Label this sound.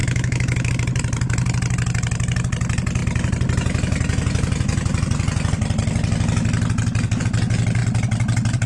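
motorcycle engine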